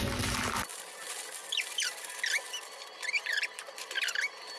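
Rustling handling noise for about a second, then a run of about ten short, high squeaks that bend up and down in pitch, spread over the next few seconds, with a single light click among them.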